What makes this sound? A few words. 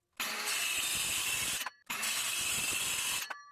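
circular saw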